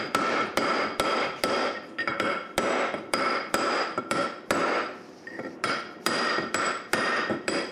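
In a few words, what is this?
hammer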